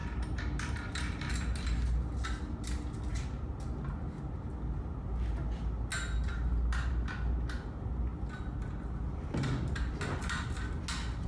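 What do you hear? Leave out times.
Metal tripod speaker stand being adjusted by hand: scattered clicks and rattles from its tubes and locking knob.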